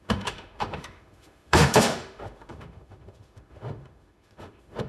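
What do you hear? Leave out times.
Metal parts at the front of a 4L60E automatic transmission clanking and scraping as they are worked by hand.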